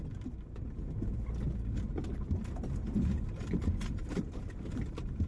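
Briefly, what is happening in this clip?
Wuling car's engine and tyres rumbling low and steady, heard inside the cabin as it creeps over a wet, potholed dirt road, with scattered knocks and rattles as the car jolts.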